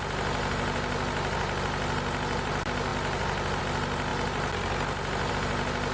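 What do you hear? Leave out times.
Tractor engine running steadily.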